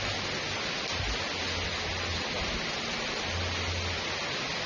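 Steady rain falling on trees and wet pavement, an even hiss, with a low rumble that comes and goes underneath.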